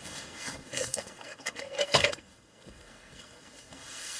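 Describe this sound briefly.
Scattered rustles and clicks of things being handled.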